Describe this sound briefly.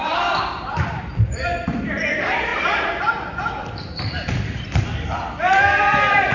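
Volleyball being struck and bouncing on a gym floor during a rally, several sharp hits, amid players and spectators talking and shouting in a gymnasium.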